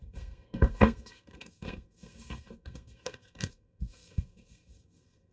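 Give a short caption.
Cartomancy cards being shuffled and handled: card stock rubbing and scraping in irregular flurries, with a few sharper slaps.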